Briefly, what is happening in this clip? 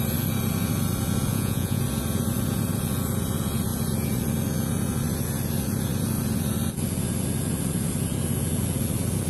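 Cordless electric hair trimmer running with a steady, unbroken buzz as it is drawn over the scalp, cutting short hair.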